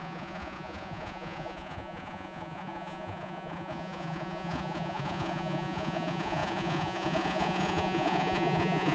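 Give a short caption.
Gillig Low Floor city bus with a Cummins ISL diesel drawing closer and idling.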